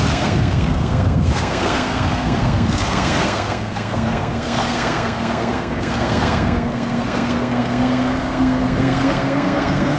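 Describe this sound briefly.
Sea-Doo 215 jet-ski engine driving a small aluminium jet boat at speed.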